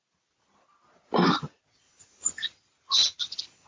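A man's soft laughter over a video call: two short breathy chuckles, about one and a half seconds in and again past three seconds, with small mouth clicks between and silent gaps around them.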